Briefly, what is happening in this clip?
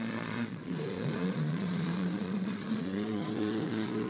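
Engine of a small race vehicle running hard on a dirt track.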